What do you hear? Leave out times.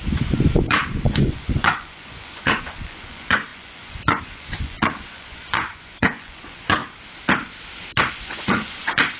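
Basketball being dribbled on a concrete slab.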